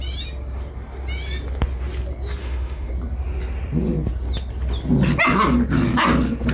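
German shepherd puppies play-fighting: two short high yips in the first second and a half, then louder barks near the end.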